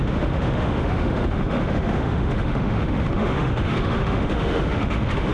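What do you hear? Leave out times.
Formula Easter single-seater race car engine under hard acceleration, heard from the open cockpit through heavy, loud wind and engine noise on the microphone.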